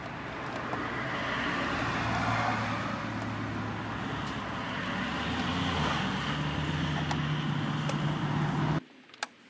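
Car engine running steadily, heard inside the cabin, with a low hum that shifts slightly in pitch. It cuts off abruptly about nine seconds in, leaving quiet outdoor background with a few faint clicks.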